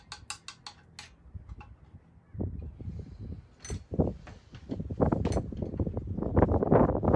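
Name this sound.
light fitting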